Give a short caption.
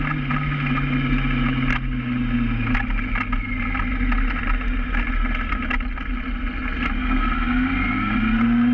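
Honda Hornet motorcycle's inline-four engine ridden through city streets.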